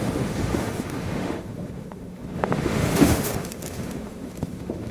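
Soft rustling of clothing and handling noise, in two stretches with a few small clicks in between.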